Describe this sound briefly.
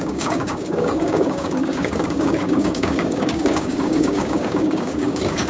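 A flock of homing pigeons cooing continuously in a loft, with a few faint clicks among them.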